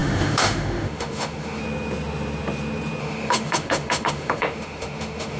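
Chef's knife slicing a white onion on a plastic cutting board: a single knock about half a second in, then a quick run of about eight knife strikes on the board near the middle, over a faint steady hum.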